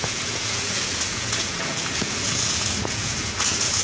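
Onions, peas and potato pieces frying in oil in a nonstick pan: a steady, quiet sizzle with a few faint ticks.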